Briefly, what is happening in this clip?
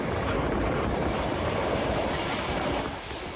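Passenger train running on the rails, heard through an open carriage window: a steady rushing rumble of wheels and track.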